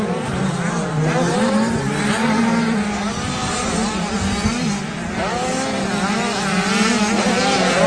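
Several motocross bikes running on the track, their engines revving up and down in constantly rising and falling pitches as they accelerate, shift and pass, over a steady low drone.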